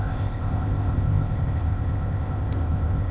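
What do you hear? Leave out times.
Steady road-travel noise: a constant low rumble of wind and road with a steady hum over it, and a few faint ticks. It neither rises nor falls.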